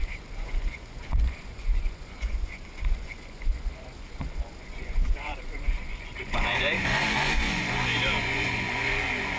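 A dirt bike engine revving up and down under load as it climbs the hill, coming in suddenly about two-thirds of the way through. Before it, soft low thumps of wind buffeting on the microphone.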